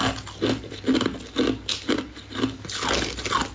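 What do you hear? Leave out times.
Hard ice being bitten and chewed close to the microphone.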